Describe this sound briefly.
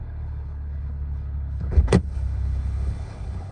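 Nissan Altima 2.5L four-cylinder engine starting at push-button start: a few clicks.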